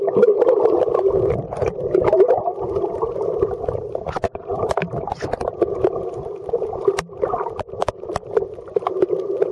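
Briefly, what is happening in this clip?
Muffled underwater noise heard by a camera submerged in its waterproof housing: a steady rushing and sloshing of water, with scattered sharp clicks.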